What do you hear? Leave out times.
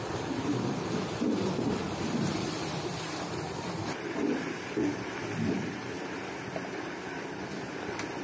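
Water rushing and splashing through the turning metal paddles of a bull-driven jhatta water-lifting wheel.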